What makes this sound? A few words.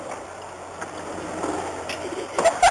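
golf cart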